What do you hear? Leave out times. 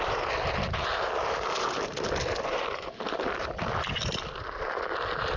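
Onewheel Pint's tyre rolling over a dirt trail.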